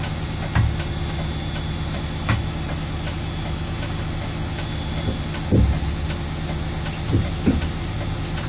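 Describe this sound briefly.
Fire truck's diesel engine idling steadily, with about nine short knocks and clicks at irregular intervals as the joystick for the bumper-mounted water cannon is worked.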